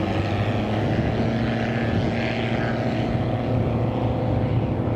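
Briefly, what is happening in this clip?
ATR 72-500 turboprop's engines and propellers running at high power with a steady propeller tone.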